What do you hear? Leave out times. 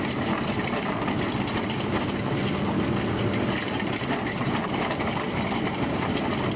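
Excavator-mounted hydraulic drum cutter grinding into rock: a continuous dense crunching and clattering of the cutting drum against stone, with the excavator's engine running underneath as a low steady hum.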